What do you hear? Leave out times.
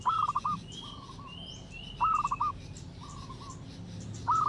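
Zebra dove cooing.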